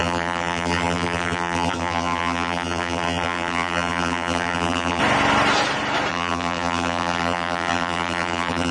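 Engine of a homemade hydraulic log splitter running steadily, its note shifting about one and a half seconds in. A single sharp knock about five and a half seconds in.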